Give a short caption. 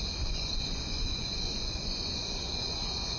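Woodland ambience.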